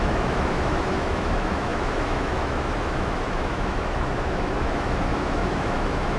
Soundscapes > Other
Multiple foghorns can be heard, all quite distant and with a bit of natural reverb. The recorder was placed near the side of the ship, so the wash can be heard clearly too.
fog, ship